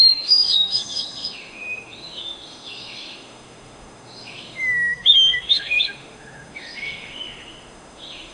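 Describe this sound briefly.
Hermit thrush singing: a string of short phrases, each starting on a held note and rising into a higher tumbling flourish.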